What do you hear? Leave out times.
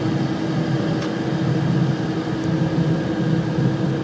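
Cabin noise inside the cockpit of a Cessna Citation Excel business jet moving along the runway: a steady mechanical hum with a constant tone, and a fainter whine that slowly falls in pitch.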